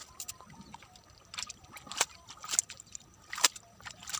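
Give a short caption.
Hands splashing and sloshing in shallow muddy water.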